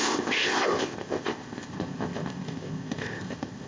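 Hands working at a cardboard box lid, trying to lift a die-cut flap that is held fast at the side by a small tab. A rasping rub with a short squeak sliding down in pitch in the first second, then a few light clicks and taps of the cardboard.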